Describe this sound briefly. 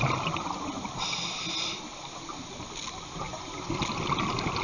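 Scuba diver breathing through a regulator underwater.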